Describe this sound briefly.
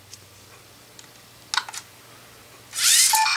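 LEGO Mindstorms EV3 SPIK3R robot running its tail-firing program: its servo motors whir in several short bursts, with two sharp cracks as the tail launcher fires projectiles.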